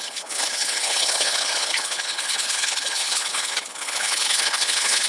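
Crumpled ball of aluminium foil rubbed back and forth over a chrome-plated bicycle mudguard: a faint, steady scratchy rubbing with a brief pause about two-thirds of the way through. The foil is polishing rust spots off the chrome.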